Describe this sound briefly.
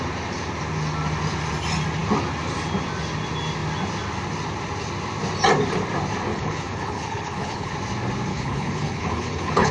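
Volvo EC480 crawler excavator's diesel engine and hydraulics running steadily under load, with a low steady drone that comes and goes.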